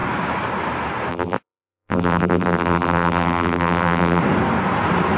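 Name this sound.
engine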